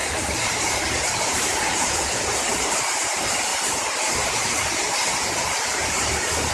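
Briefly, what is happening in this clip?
Heavy rain pouring onto wet paving, a steady even hiss of falling and splashing water.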